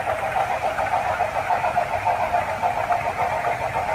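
HO scale model diesel locomotive running along the track: the steady whine of its small electric motor and gearing, with a fine rapid flutter.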